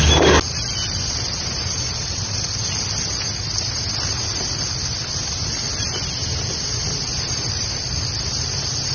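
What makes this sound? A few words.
insects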